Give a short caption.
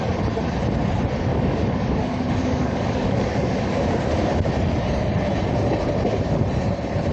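Indian Railways express train running at speed, heard from an open coach door: a steady, loud rumble of wheels on the rails.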